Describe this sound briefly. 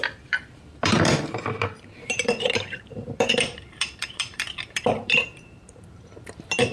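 Metal spoon stirring liquid in a small glass cup, clinking and tapping against the glass at irregular intervals.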